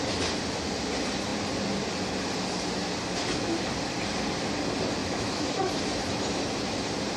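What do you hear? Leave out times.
Cabin noise of the KiHa 001 diesel railcar running along the line: a steady rumble of engine and wheels on rail, with a few light clicks over the rail joints.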